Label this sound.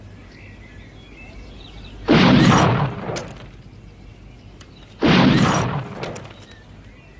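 gunshot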